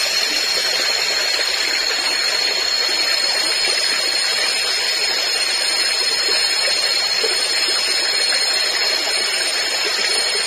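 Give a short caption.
Steady rush of a forest stream flowing, with a constant high-pitched whine over it.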